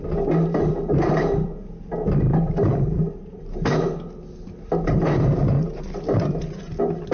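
Metal cattle crush rattling and clanging as heifers shift and push inside it: a run of loud irregular knocks and clatters, over a steady low hum.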